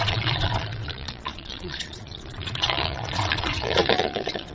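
Tap water running into a stainless steel sink, splashing over cut chicken pieces as they are rinsed and turned by hand, with a louder splash about four seconds in.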